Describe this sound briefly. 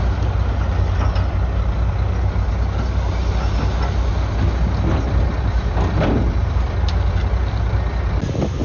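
Heavy diesel engines of a LiuGong B160C crawler bulldozer and a dump truck running steadily while the truck tips its load of soil.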